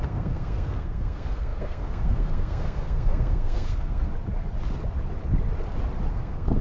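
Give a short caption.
Wind buffeting the microphone over water rushing along the hull and wake of a sailboat under way.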